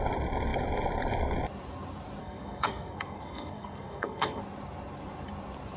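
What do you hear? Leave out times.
Butter sizzling and crackling in a cast iron skillet with asparagus, garlic and rosemary.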